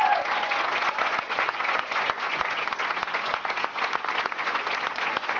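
A roomful of people applauding steadily, dense clapping throughout, with one voice whooping briefly right at the start.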